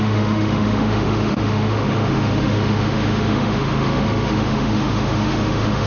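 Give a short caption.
Cub Cadet XT1 riding lawn mower running steadily at working speed.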